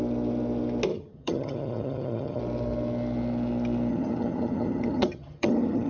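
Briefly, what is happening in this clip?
Rolling Shield tubular roller-shade motor running with a steady hum.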